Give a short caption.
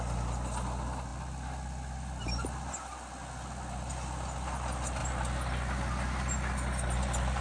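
Diesel engine of a Hitachi mini bulldozer running under varying load, its note swelling and easing several times.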